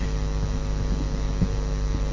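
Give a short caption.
Steady electrical mains hum from the sound system.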